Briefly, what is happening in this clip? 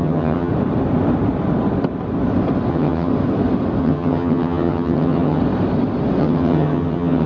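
Steady roar of an airliner cabin in flight, the jet engines and rushing air heard from a window seat over the wing.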